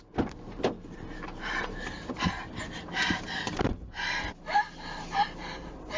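Knocks and clatter of a Halloween skeleton decoration's bones being pulled apart and handled, with rustling between the knocks and the loudest knock about three and a half seconds in.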